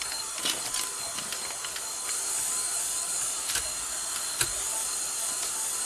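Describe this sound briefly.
Handheld craft heat tool blowing steadily, drying freshly applied gel medium on a paper collage, with a few light clicks and taps from handling.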